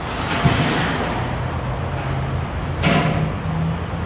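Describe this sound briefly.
Boom pump truck's engine running steadily, its pitch stepping up and down.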